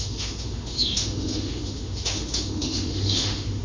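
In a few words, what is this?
sparrow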